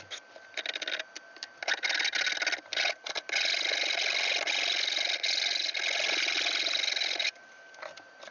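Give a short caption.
Hand tools working cypress wood.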